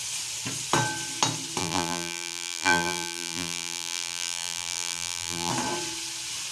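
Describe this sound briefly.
Vegetables sizzling in a hot metal kadai as a slotted metal spoon stirs them, scraping and clinking against the pan with short ringing knocks.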